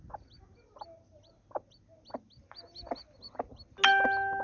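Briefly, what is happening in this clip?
Newly hatched chicks peeping.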